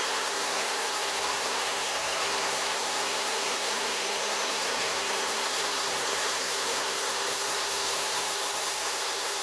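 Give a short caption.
Kubota four-row combine harvester running while it cuts rice: a loud, steady engine and machinery drone with a constant whine over it.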